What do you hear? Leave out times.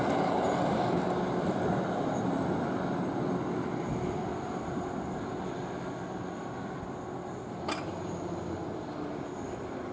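Commuter passenger coaches rolling past at slow speed as the train pulls into a station, wheels rumbling on the rails with several brief high squeals and hisses.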